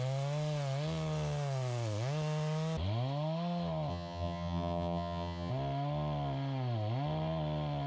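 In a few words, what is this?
chainsaw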